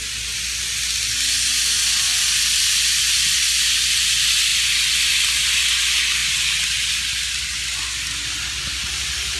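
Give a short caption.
Model train running on a layout's track.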